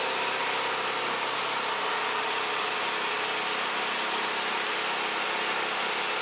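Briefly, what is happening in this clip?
2009 Kawasaki ZX-6R Ninja's 599 cc inline-four engine, just started, idling steadily.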